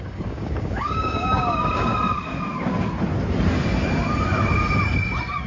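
Expedition Everest roller coaster train rumbling along its track while riders scream, two long held screams of several voices, one starting about a second in and another about four seconds in.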